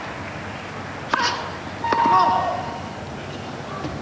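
Tennis on a grass court: a single sharp crack of a racket striking the ball about a second in, followed by a short shouted call from the court, over a steady crowd murmur.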